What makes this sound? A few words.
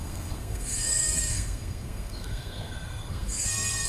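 animal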